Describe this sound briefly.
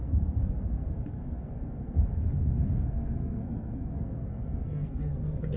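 Road noise inside a moving car's cabin: a steady low rumble of the engine and tyres on the motorway.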